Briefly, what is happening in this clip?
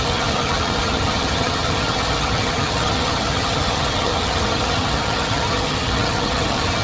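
Hot air rework station blowing a steady hiss onto a circuit board, heating the solder.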